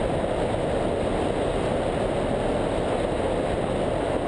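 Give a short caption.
Loud, steady rush of airflow over the microphone of a camera mounted on the wing of a hang glider in flight: an even windy noise with no engine or voices.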